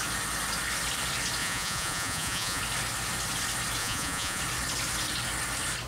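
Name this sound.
water tap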